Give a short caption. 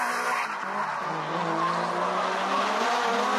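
Drift cars sliding through a corner one after another. Each engine's note climbs and drops repeatedly as the throttle is worked, over continuous tyre screeching.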